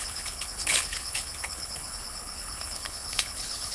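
Steady high-pitched chirring of insects, crickets or similar, with a fine rapid pulse, and a few faint clicks about half a second in and near the end.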